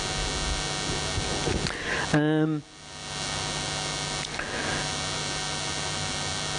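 Steady electrical mains hum in the audio system. It briefly drops out about two and a half seconds in and fades back up. Just before the dropout a man gives one short vocal sound, and there are a couple of faint clicks.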